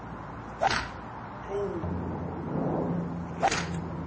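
Two crisp strikes of a Ping G15 stainless-steel hybrid golf club hitting balls off turf, one about a second in and one near the end. A low steady hum runs under the second half.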